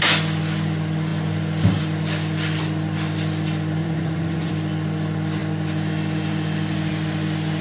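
Steady low mechanical hum of a running kitchen appliance, with a sharp click just under half a second in and a dull thump about a second and a half later.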